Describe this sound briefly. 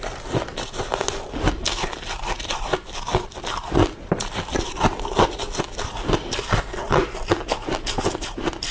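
Close-miked crunching of crushed ice chewed in big mouthfuls, a dense, irregular crackle with a few louder cracks.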